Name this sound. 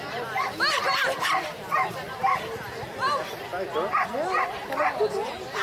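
dog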